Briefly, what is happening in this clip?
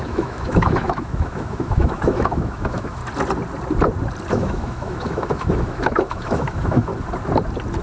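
Wind buffeting the microphone, with water lapping and slapping against the hull of a small boat; the noise rises and falls unevenly, with no engine running.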